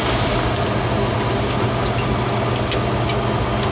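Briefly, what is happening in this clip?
2010 Scion tC's four-cylinder engine idling steadily, a constant low hum.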